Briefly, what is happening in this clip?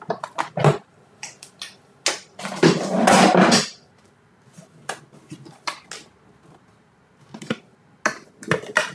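Cutting plates, a die and cardstock being handled on a Stampin' Cut & Emboss manual die-cutting machine: scattered light clicks and taps.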